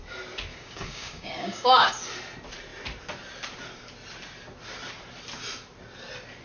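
Shuffling and light knocks of hands, feet and push-up handles on a hardwood floor as two people get up from push-ups into squats. A short, loud vocal call comes about one and a half seconds in.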